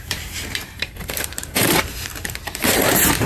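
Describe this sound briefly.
Box cutter slitting the packing tape along the top seam of a cardboard box, heard as several separate scraping, tearing strokes with cardboard rustle.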